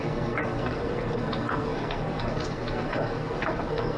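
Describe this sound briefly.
Breaded fish nuggets deep-frying in hot oil: a steady bubbling sizzle full of small crackles.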